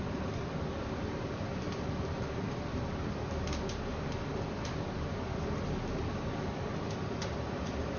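Straw fire burning under a wire grill: a steady rush of flame with scattered sharp crackles, the loudest about three and a half seconds in, as a bonito fillet is seared.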